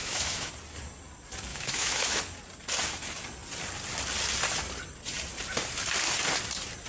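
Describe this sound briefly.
Dry maize leaves rustling in irregular bursts, with a few sharp cracks, as corn stalks are bent over by hand to leave the ears drying on the stalk.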